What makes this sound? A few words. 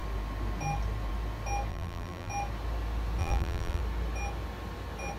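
patient monitor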